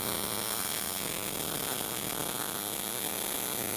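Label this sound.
welder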